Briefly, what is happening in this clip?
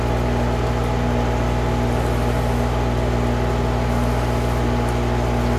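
Aquarium pump running with a steady electrical hum: a low drone with a stack of evenly spaced overtones and light hiss, unchanging throughout.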